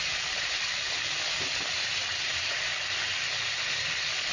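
Ghee and oil sizzling steadily in a kadai around a lump of freshly ground chilli-garlic masala paste just added to fry.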